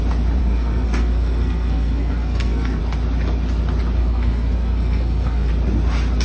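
Steady low background rumble of room noise, with a few faint knocks and shuffles as one person leaves her seat and another walks in and sits on a folding chair.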